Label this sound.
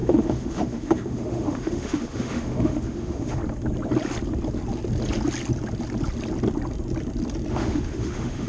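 water lapping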